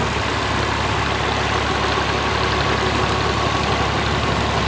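Engine of a tubewell boring machine running steadily with an even hum.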